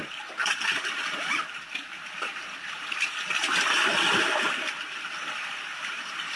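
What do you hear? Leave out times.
Small sea waves lapping and sloshing against shore rocks, with a few knocks and thumps from gear being set into a plastic kayak.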